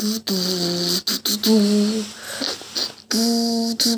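A person's voice singing a simple low tune in short held notes, stepping up and down in pitch with brief breaks between them.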